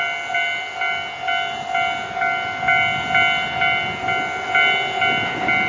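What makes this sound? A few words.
crossing bell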